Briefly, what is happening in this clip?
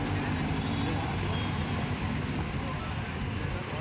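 Busy street traffic with a steady rumble of passing motorcycles and cars, and people talking nearby.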